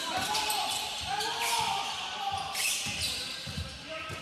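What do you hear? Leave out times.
Basketball being dribbled on a hardwood gym court, with repeated ball bounces amid shouting from players and spectators, all echoing in the hall.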